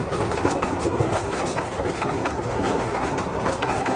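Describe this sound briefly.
A train of steel coal wagons on 762 mm narrow-gauge track rolling past close by, wheels clattering over the rails in a steady loud din.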